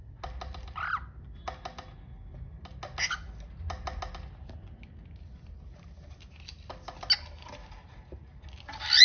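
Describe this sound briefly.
Cockatiels giving short, sharp calls at irregular intervals.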